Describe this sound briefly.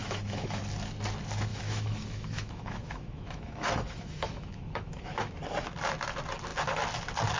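Baseball trading cards and foil packs being handled on a table: irregular taps, clicks and papery rustles.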